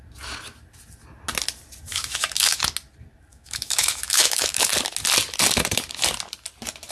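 Foil wrapper of a hockey card pack being torn open and crinkled, in two spells of crackling, about one and a half seconds in and again from about three and a half seconds in.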